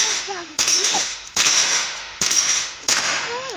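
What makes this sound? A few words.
rifle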